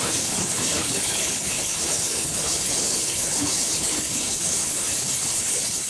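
Loaded coal hopper cars of a CSX freight train rolling past, a steady noise of steel wheels on rail.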